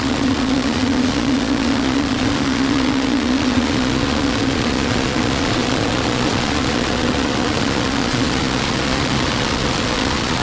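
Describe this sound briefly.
Unlimited hydroplane's Lycoming T55 turbine engine running at racing speed, heard onboard: a steady high turbine whine and a lower hum over a rush of wind and spray.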